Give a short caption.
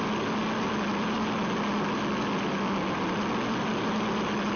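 Tamiya Wild Willy 2 radio-control truck driving, picked up by a camera mounted on the truck: the electric drivetrain gives a steady whine whose pitch shifts only slightly, over an even, rough running noise.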